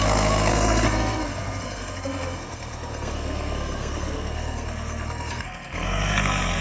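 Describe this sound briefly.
Belarus tractor's diesel engine labouring under heavy load as it pulls a loaded sand trailer, pouring out black smoke. Its sound swells and falls.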